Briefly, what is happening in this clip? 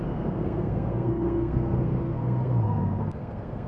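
Busy street traffic heard from a moving bicycle: motorcycles, motor tricycles and a jeepney running close alongside.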